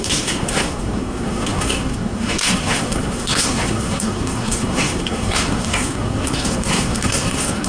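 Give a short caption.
A gloved hand squeezing and stirring margarine through milk and other liquid ingredients in a mixing bowl to blend them.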